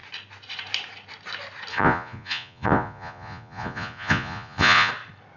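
Kitchen knife cutting a guava into small pieces on a ceramic plate: a string of sharp knocks and clicks as the blade goes through the firm fruit and meets the plate, the loudest about four and a half seconds in.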